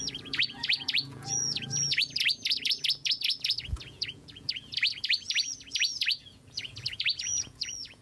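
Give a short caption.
Bar-winged prinia (ciblek) singing hard.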